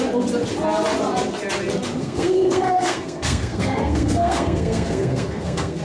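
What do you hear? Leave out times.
Irregular clicks and scuffs, with short snatches of indistinct voices echoing in a cave.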